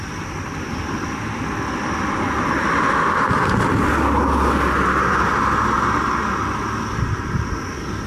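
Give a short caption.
Airbus A320's twin jet engines at taxi power, heard from behind.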